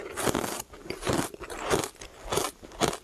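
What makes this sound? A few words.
ice chewing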